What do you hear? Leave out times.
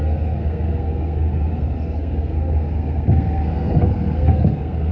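Car in slow, stop-and-go city traffic: a steady low engine and road hum.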